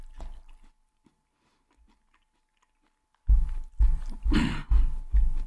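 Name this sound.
chewing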